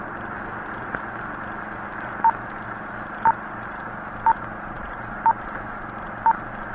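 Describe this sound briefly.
Film-leader countdown.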